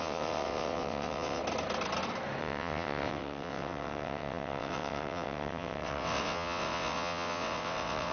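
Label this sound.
bus engine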